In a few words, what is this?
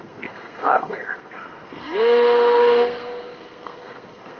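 voice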